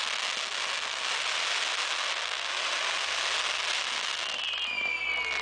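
Fireworks display: a dense, steady crackle of sparkling shells bursting overhead. About four and a half seconds in, a whistle joins it, falling in pitch.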